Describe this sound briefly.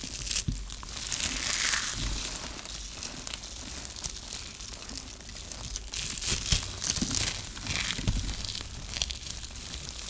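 Balls of dry shredded soap being crushed and crumbled between the fingers: a dense, crispy crackling of many small clicks.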